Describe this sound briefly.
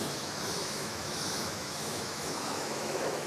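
High-pressure water jet from a BTALI 4 HP commercial pressure washer, green nozzle, spraying onto a car's body panels and wheel: a steady hiss of spray with no breaks. The noise comes from the jet, not the nearly silent motor.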